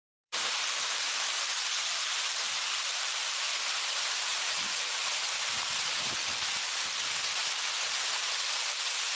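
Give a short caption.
Small waterfall: a thin stream of water falling over a rock ledge and splashing onto the rocks below, making a steady, hissing rush.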